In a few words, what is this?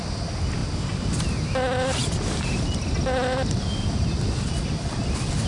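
bleat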